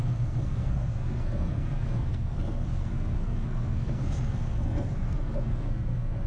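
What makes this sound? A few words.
boat motor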